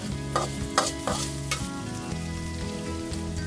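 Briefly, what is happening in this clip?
Metal spatula stirring and scraping chilli paste around an aluminium wok as it sizzles in hot oil.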